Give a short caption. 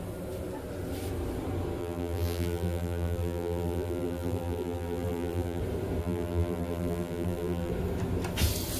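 M7 railcar toilet flushing.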